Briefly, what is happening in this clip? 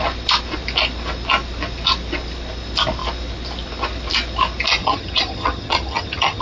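Close-up chewing of a mouthful of pork belly lettuce wrap with raw garlic, chili and onion.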